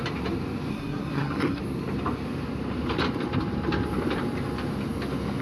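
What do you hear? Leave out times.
JCB backhoe loader's diesel engine running steadily under load as the rear backhoe digs, with repeated clanks and knocks of the steel bucket striking and scraping rocky soil and stones.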